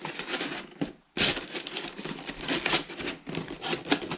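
Clear plastic packaging tray crinkling and knocking against a cardboard box as hands work it loose, in a run of short crackles and clicks. It drops off briefly about a second in, then starts again louder.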